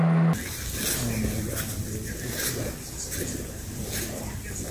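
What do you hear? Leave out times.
Steady low hum under faint, distant conversation.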